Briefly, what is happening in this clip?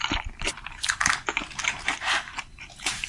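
Close-miked chewing of crispy yangnyeom (sauce-coated) fried chicken: crunchy bites and wet, crackly mouth sounds in a dense run.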